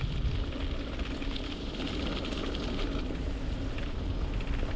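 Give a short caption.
Mountain bike rolling fast over a dirt and leaf-covered trail: wind buffeting the handlebar camera's microphone over the rumble and crunch of knobbly tyres, a loud steady rush.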